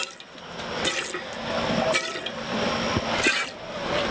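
Hand milking a dairy goat into an empty stainless steel pot: five squirts of milk hiss against the metal, about one a second.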